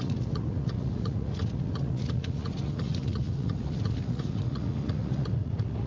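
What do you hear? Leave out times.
Inside a moving car: a steady rumble of road and engine noise, with the turn indicator ticking at an even pace for a right turn at a roundabout.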